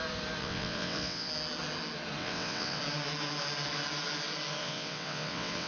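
A pack of 60cc two-stroke racing karts running at speed. Several high-pitched engine notes overlap and shift in pitch.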